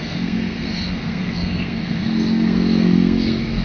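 A steady low motor hum, like an engine or drone running, that swells about two seconds in and eases off near the end, with small birds chirping over it.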